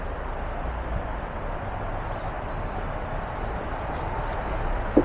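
Steady rush of running water from the stream and spring. Over it, a thin high call repeats as a string of short notes, dropping slightly in pitch partway through, and a couple of soft knocks come near the end.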